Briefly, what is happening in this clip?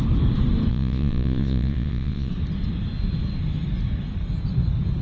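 Bombardier Learjet 35A's twin Garrett TFE731 turbofan engines running at taxi power: a steady jet rumble with a thin, high, steady whine.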